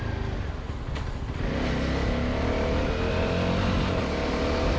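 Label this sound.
motorcycle engine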